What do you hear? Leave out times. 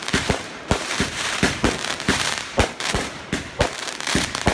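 A 112-shot firework cake firing in rapid succession.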